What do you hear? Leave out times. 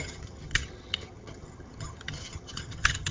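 Small clicks and taps of hands fastening a metal clip that holds the fuel line away from a diesel heater's exhaust pipe.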